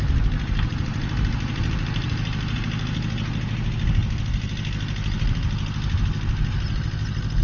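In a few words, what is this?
tractor engine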